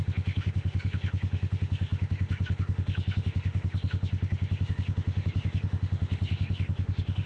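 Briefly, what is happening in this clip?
An engine idling steadily with a fast, even beat, with many young chicks peeping over it in short, high, falling chirps.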